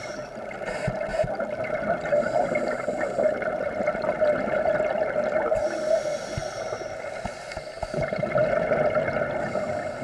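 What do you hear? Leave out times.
Underwater scuba ambience.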